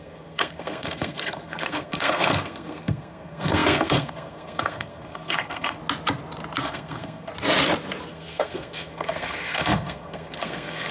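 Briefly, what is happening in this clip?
Handling noise from a phone held up against a desk and router cables.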